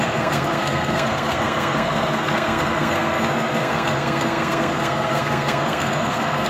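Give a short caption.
Okuma lathe turning a long steel shaft under power feed: a steady machine hum with constant tones from the spindle drive and gearbox, over a fine, even crackle of the tool cutting and chips breaking off.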